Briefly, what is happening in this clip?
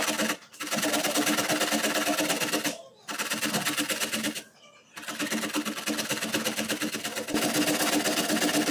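Cauliflower florets being grated on the medium side of a box grater.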